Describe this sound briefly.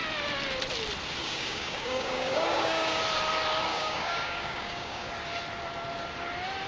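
Traxxas Spartan RC speedboat's brushless electric motor whining at high revs on a 6-cell LiPo pack, over the hiss of water off the hull.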